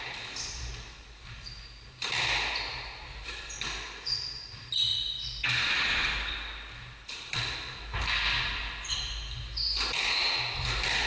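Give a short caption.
Squash rally.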